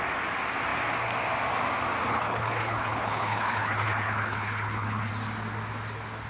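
An engine passing at a distance: a steady low hum under a broad hiss that swells through the middle and fades near the end.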